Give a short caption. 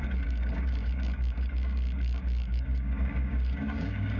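Hobby stock race car's engine heard from inside the cockpit, very loud and running at fairly steady, moderate revs.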